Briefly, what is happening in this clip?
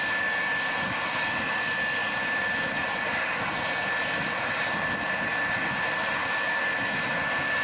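McDonnell Douglas F-4F Phantom II's J79 turbojet being started by cartridge.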